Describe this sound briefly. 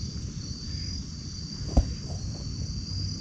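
Steady evening insect chorus, a continuous high, softly pulsing trill, over a low rumble.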